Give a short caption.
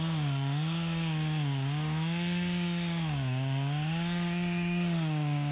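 Stihl MS 460 two-stroke chainsaw cutting through the base of a tree trunk during felling, at full throttle with its pitch wavering under load.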